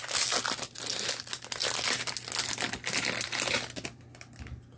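The plastic foil wrapper of a trading card pack crinkling and tearing as it is opened by hand, for about four seconds, then stopping.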